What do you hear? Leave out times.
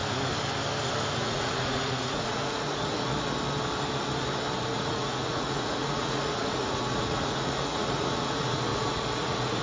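Syma X8C quadcopter's electric motors and propellers whining steadily over a hiss of rushing air, heard through its onboard camera.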